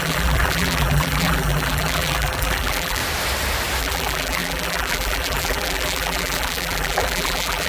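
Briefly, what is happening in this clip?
Heavy rain pelting a paved yard and puddles: a dense, steady hiss of drops.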